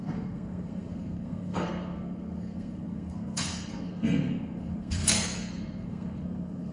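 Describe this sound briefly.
Cloth wiping a glass display-case top: several short rubbing swishes.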